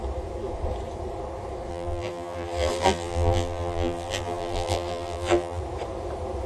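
A steady low hum with a cluster of sharp, irregular clicks and knocks a little over one and a half seconds in and lasting about three seconds, as a falcon steps off and takes flight from its wooden nest box.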